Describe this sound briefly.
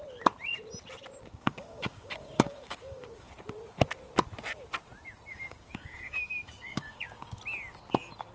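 Tennis ball struck by a racket and bouncing on an outdoor hard court during a rally: a string of sharp pocks at irregular intervals.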